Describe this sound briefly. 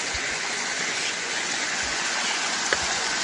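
Shallow creek running over rocks, a steady rushing of water, with a few faint knocks scattered through.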